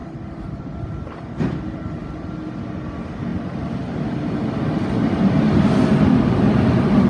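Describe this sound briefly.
Greater Anglia intercity train running in alongside the platform.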